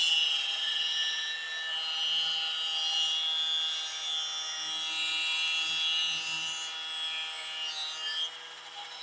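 Battery-powered angle grinder with an abrasive cutoff wheel cutting through a Flexi-Rooter flexible drain-cleaning shaft held in a vise: a steady whine with the grinding rasp of the wheel biting into the metal shaft.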